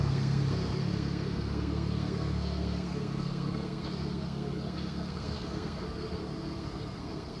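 Low, steady hum of a running motor vehicle engine, slowly growing fainter. Faint short high chirps join in from about two and a half seconds in.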